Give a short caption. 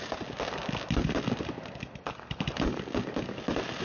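Many hand-lit consumer fireworks cakes firing at once: rapid pops and bangs of shots leaving the tubes and bursting overhead.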